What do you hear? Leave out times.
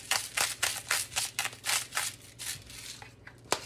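Hand-twisted salt grinder grinding salt.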